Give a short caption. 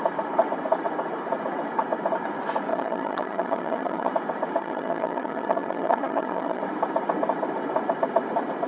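Aircraft engine running steadily with a fast, even flutter.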